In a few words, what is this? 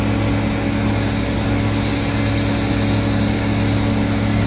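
excavator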